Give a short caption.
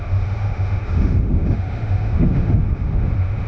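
Airflow buffeting the microphone of a camera mounted on a hang glider in flight.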